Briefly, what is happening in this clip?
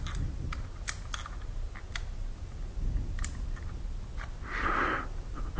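Light clicks, scrapes and rustles of a screwdriver and small screws being handled at a motorcycle engine's case cover.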